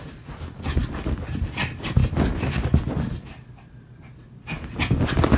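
Small dog panting hard and scrabbling about on a quilted bedspread in a burst of hyperactive play, rustling the bedding. The panting drops away for about a second a little past halfway, then starts again.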